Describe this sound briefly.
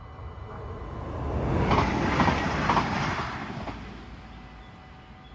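Dutch level-crossing warning bell ringing steadily while a train approaches and passes.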